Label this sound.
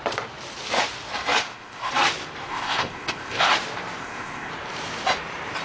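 leaf rake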